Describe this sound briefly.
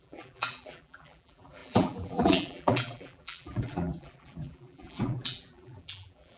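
Close-miked eating noises.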